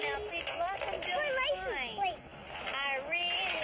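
Lively voices with quickly swooping pitch, with no clear words.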